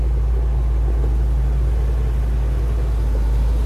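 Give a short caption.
Caterpillar 140K motor grader's diesel engine running steadily under load as its blade spreads crushed rock out to the side, a deep, even drone.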